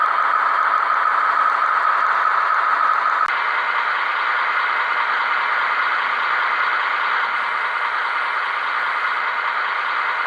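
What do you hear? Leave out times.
HO-scale model diesel shunter running along the track, its electric motor and gears giving a steady whine.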